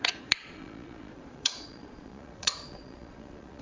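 About five sharp metallic clicks spread over three seconds; the last two each ring briefly with a high metallic tone.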